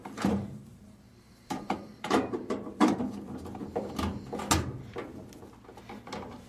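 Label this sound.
furnace brackets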